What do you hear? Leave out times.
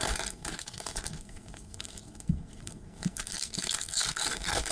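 Foil trading-card pack wrappers (Topps Chrome packs) crinkling and being torn open by gloved hands.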